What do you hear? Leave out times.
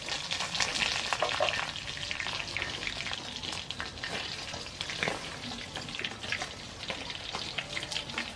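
Fish pieces frying in hot oil in a wok, crackling and spitting with many small pops, while a metal spatula scrapes and turns them.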